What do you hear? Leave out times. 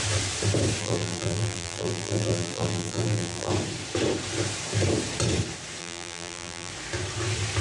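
Pork frying in a pan with a steady sizzle.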